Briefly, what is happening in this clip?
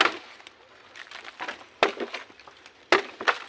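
Dry cut bamboo cracking and snapping.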